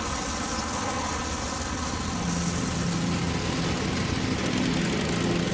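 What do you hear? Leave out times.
Small engines of lawn and garden machinery, among them a ride-on lawn mower, running steadily.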